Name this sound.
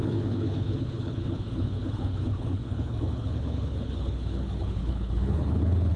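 truck engine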